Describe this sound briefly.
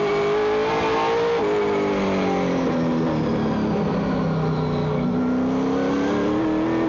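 Race car engine heard from inside the cockpit, climbing in pitch as it accelerates down each straight and falling as the driver lifts off for the turns.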